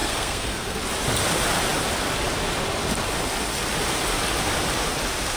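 Steady wash of sea surf breaking on a sandy beach, an even rushing noise with no pauses.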